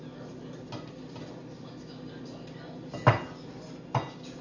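A spatula knocking against a glass bowl of mashed vegetable mixture a few times, with two sharp strikes a little after three seconds and just after four seconds, the first the loudest, over a faint steady hum.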